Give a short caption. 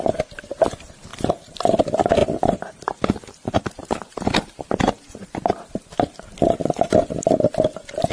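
Pembroke Welsh corgi gnawing and crunching on a chew treat held in a hand: many quick crunching clicks, with repeated short throaty sounds from the dog between bites.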